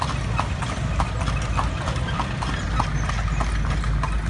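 Hooves of a horse pulling a calesa clip-clopping on the street, about two steps a second, over a low steady rumble.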